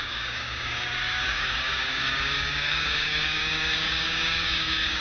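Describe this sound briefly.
Go-kart engine running hard as the kart laps the track, heard from on board.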